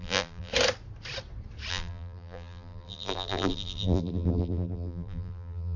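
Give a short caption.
Tool work in a car's engine bay.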